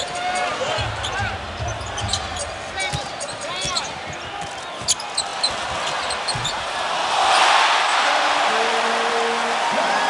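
Basketball bouncing on a hardwood court amid short squeaks and sharp clicks. About seven seconds in, an arena crowd's cheer swells and carries on.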